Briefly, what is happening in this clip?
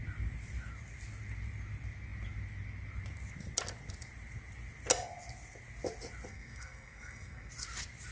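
A few sharp small clicks of metal parts as a motorcycle chain master link and its O-rings are handled and fitted, over a faint steady hum.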